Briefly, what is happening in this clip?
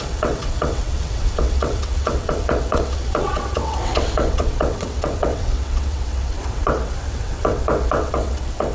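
Oil heating in a steel wok on a gas burner.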